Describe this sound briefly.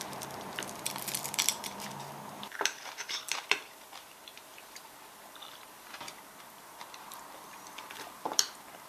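Metal spoons clinking and scraping against glass mugs while acai bowls are eaten, with soft chewing.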